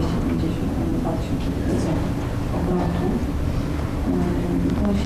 Słubice, Polen - at the garage
waiting to get to the counter at the garage, having to have our car fixed.